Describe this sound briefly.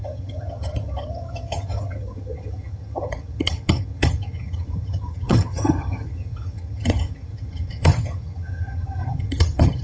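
Knife blade cutting and scraping into the bark and wood of a mulberry root: scattered sharp clicks and scrapes.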